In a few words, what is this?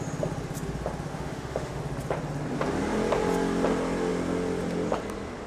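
footsteps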